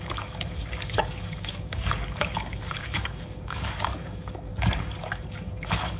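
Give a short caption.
Raw chicken pieces being mixed by a gloved hand in a plastic bowl of soy sauce and vinegar marinade: irregular wet squelches and sloshes.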